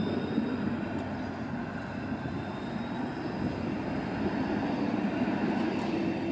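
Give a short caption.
Bombardier Flexity Outlook low-floor streetcar running past close by on the tracks: a steady rumble of wheels on rail.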